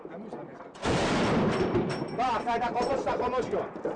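A sudden, loud burst of close gunfire about a second in, lasting about a second, after a few fainter shots; voices follow near the end.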